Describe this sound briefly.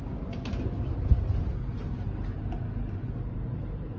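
A Nippon Elevator Manufacturing Elemic rope-traction passenger elevator arriving at the floor with no chime.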